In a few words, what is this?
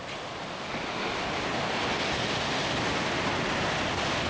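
ocean surf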